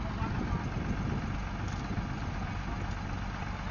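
Heavy diesel engine of the salvage winch machinery running steadily, a low continuous drone.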